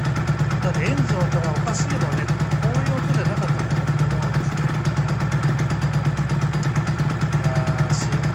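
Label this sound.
motorcycle engine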